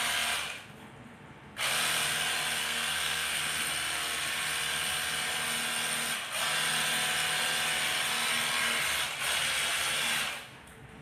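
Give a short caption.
Portable electric pressure washer running, spraying water into a split-type air conditioner's indoor unit.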